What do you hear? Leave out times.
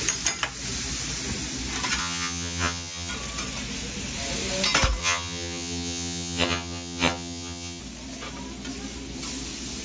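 Bacon sizzling on a flat-top griddle, with frequent sharp scrapes and clacks of a metal spatula against the griddle surface.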